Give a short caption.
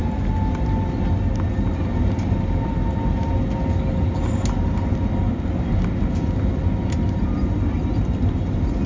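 Cabin noise inside an Airbus A320 as it taxis: a steady low rumble from the jet engines and airframe.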